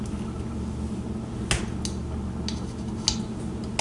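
Small plastic gears clicking and tapping as they are fitted onto the shafts of an electric salt and pepper grinder's gearbox: about five sharp, scattered clicks, the loudest a little after three seconds.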